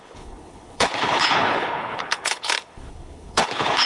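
Two shots from a Ruger American Predator bolt-action rifle in .223, about two and a half seconds apart, each with a long echoing tail. A sharp strike follows each shot just under half a second later, the bullet hitting a steel plate target. Between the shots come several quick clicks of the bolt being worked to chamber the next round.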